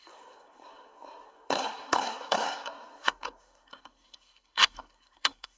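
Three sharp gunshot-like cracks about one and a half seconds in, each ringing off briefly, then a few short metallic clicks and clacks of gun handling, the loudest near the end.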